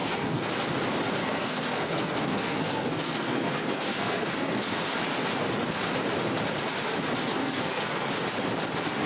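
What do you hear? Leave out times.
Seed potato cutting machine running: its chain drives, conveyors and cutter clatter steadily as potatoes tumble through.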